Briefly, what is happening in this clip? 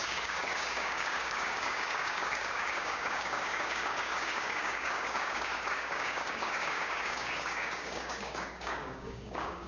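Audience applauding.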